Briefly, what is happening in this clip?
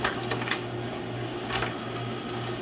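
Magnavox ZV427MG9 DVD-VCR's VHS mechanism loading a cassette.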